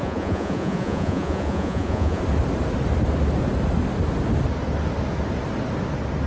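Steady rushing noise of a cruise ship's wake churning behind the stern, mixed with wind.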